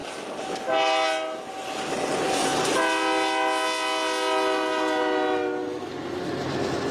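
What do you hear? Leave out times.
Diesel locomotives of a Union Pacific double-stack intermodal train sounding a multi-note air horn.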